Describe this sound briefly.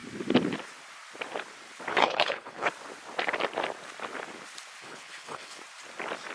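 Footsteps and brush rustling as a person walks through dry scrub, in uneven crackles.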